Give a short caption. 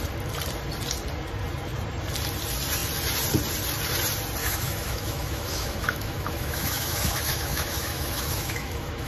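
Soft wet squishing and patting of plastic-gloved hands working lemon juice and marinade into a raw turkey, with a few light clicks over a steady low background noise.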